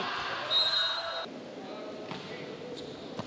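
Players and crowd shouting in a gymnasium as a volleyball rally ends, with a referee's whistle blown once about half a second in. Then quieter hall noise with a few ball bounces on the court floor.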